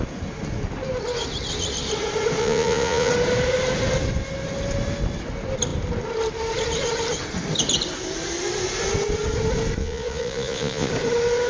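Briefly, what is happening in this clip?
Electric indoor go-kart motor whining under full power.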